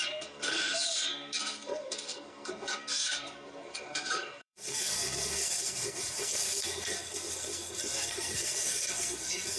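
Light metallic clinks and rings as a stainless steel chopper blade knocks against a stainless steel bowl. After a short break, packaging is handled and rustled over a steady low hum.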